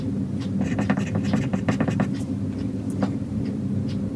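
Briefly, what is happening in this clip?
A pencil writing on a small sheet of paper on a desk: quick, irregular scratching strokes in short runs with brief pauses between, over a faint low hum.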